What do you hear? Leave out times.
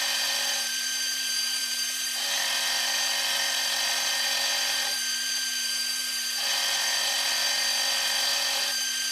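Vertical milling machine running.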